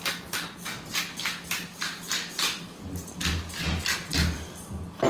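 Salt mill being ground over salad plates: a regular series of short gritty crunches, about three to four a second, ending with a louder knock near the end.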